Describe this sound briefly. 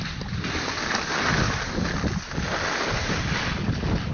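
Wind buffeting the microphone while skiing downhill, over a steady hiss of skis running on snow.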